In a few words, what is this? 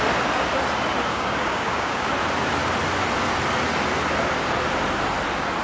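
rushing noise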